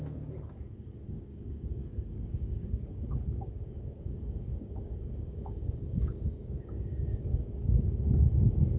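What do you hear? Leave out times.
Small wooden fishing boat's engine running at a steady speed.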